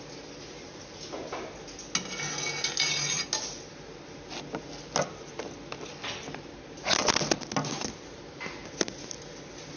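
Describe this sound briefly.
Steel crucible tongs and the muffle furnace's metal door clinking and clanking as the door is opened.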